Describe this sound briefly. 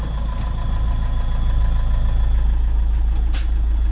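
MB-trac tractor's diesel engine running steadily.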